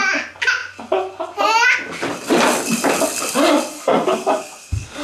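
Six-month-old baby laughing in short repeated bursts, with a high squealing laugh about two seconds in, and an adult laughing along.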